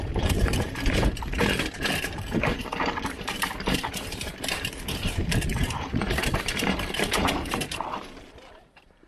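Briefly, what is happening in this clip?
Hardtail mountain bike riding fast down a rough dirt trail: tyre noise with a dense, irregular rattle of knocks from the bike over the bumps.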